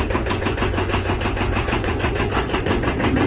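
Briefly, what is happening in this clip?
Small farm tractor's diesel engine running steadily with an even, rapid pulsing, powering a homemade sweet potato harvester on a test run.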